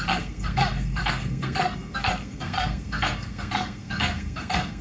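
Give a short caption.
Casablanca All Seasons ceiling fan running.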